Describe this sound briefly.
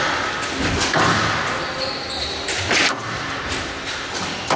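Squash rally.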